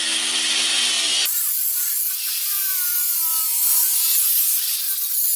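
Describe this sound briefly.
Angle grinder with a metal cut-off wheel cutting a lengthwise slot in a metal pipe. It starts as a steady motor whine under a grinding hiss.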